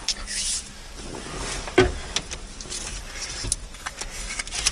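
Wires and connectors being handled: faint rustling with scattered small clicks and taps, and two sharper knocks, one about a third of a second in and one at about two seconds.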